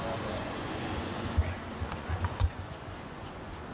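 Outdoor background noise with faint voices at the start and two low thumps about a second apart, the second with a sharp click.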